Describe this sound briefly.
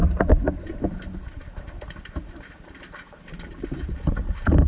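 Underwater sound from a diver's camera: low rushing water movement with irregular clicks and knocks as a spearfisher swims and handles a speargun.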